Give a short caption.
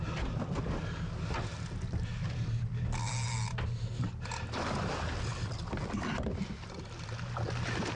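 Boat engine running steadily at low revs, with wind on the microphone and water splashing as a hooked southern bluefin tuna thrashes at the surface alongside the hull.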